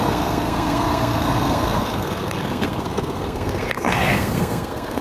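Motorcycle engine running at low revs as the rider brakes hard and slows, under a steady rush of wind and road noise. A single sharp click about three and a half seconds in.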